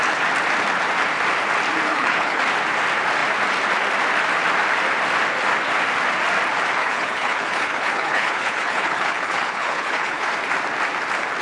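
A large crowd applauding, dense and steady, slowly easing off toward the end.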